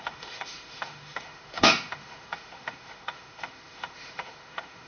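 Mechanical clock ticking steadily, about three ticks a second, with one loud knock a little under two seconds in.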